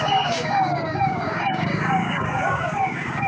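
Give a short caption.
A siren yelping.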